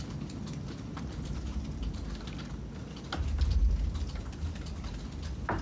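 Rainwater dripping around a porch in irregular, scattered taps, with a brief low rumble about three and a half seconds in.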